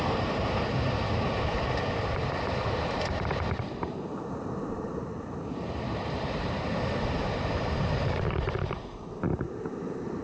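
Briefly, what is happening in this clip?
Wind buffeting the microphone over surf breaking against the rocks, swelling and easing in long gusts.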